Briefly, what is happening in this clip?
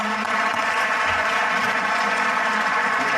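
Audience applause.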